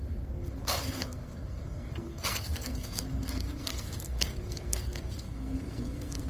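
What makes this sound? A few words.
leaves rustling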